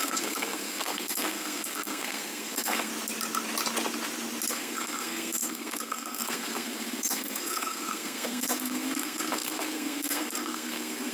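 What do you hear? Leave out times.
Ratchet-head torque wrench clicking in short irregular runs as the clutch cover bolts are torqued up on the flywheel.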